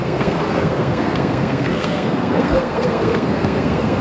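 Steady rush of wind buffeting the microphone in monsoon rain, with faint splashing in shallow water.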